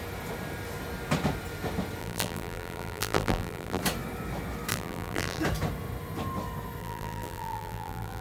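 Hiroshima Electric Railway 3900-series tram running, heard inside the car: a low rumble with a string of irregular knocks and clacks from the wheels over rail joints. In the second half the whine of the Toyo Denki hybrid-SiC VVVF inverter and traction motors falls slowly in pitch as the tram slows.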